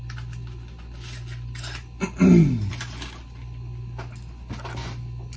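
Small clicks and rustles of hands handling a small poking tool and Anderson Powerpole connector parts. About two seconds in there is a short sound falling in pitch, the loudest thing here. A steady low hum runs underneath.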